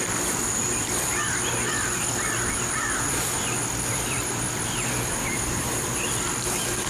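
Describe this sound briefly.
A steady chorus of insects: two high, continuous trills, one of them faintly pulsing. Scattered short bird chirps and a few brief clicks come through it.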